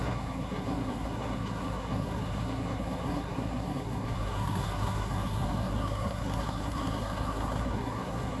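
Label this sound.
backhoe engine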